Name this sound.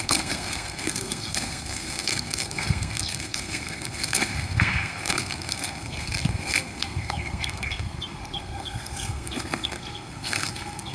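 cauliflower harvesting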